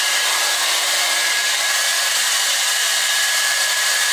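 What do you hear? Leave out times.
Hand-held hair dryer running steadily on a constant setting, a rush of air with a thin high whine over it.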